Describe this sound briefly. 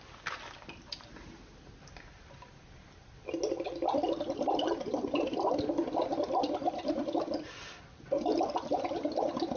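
Bubbling from exhaled breath blown through a pipette into red cabbage indicator juice in an Erlenmeyer flask.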